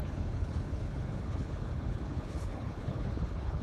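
Inside a moving car: steady low rumble of engine and tyre noise.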